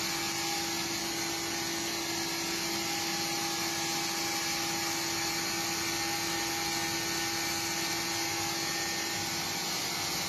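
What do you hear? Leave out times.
Macaroni extruder machine running steadily, its electric motor and worm gearbox giving a constant hum over even mechanical noise.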